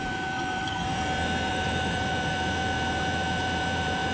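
Fieldpiece VP85 8 CFM vacuum pump running while evacuating an air-conditioning system: an even motor hum with a steady high whine, a little louder from about a second in.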